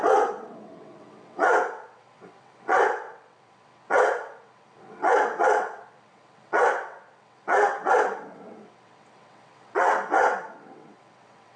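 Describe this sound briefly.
A Weimaraner barking repeatedly at a cat on its bed.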